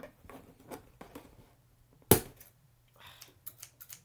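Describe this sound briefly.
Scissors snipping the ties that hold a doll in its packaging: a run of small clicks and rustles.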